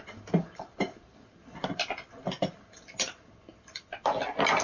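Eating sounds at a table: scattered light clicks and taps of a knife, spoon and wooden bowls, with a short rustle near the end.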